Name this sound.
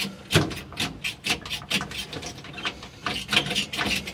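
fuel pump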